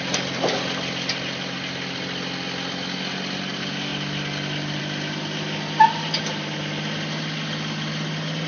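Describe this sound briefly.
Eurocopter AS355 TwinStar twin-turbine helicopter running steadily with a constant hum.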